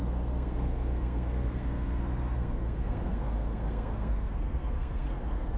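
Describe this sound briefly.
Car driving on a paved road, heard from inside the cabin: a steady deep rumble of engine and tyres.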